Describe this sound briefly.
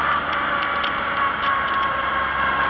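Vintage farm tractor's engine running steadily as it travels down the road, with a whine over it that wavers slightly in pitch.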